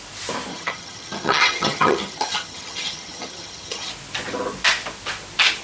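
Tarot cards being picked up and shuffled by hand over a wooden table: an irregular run of soft clicks and taps, the loudest about a second in.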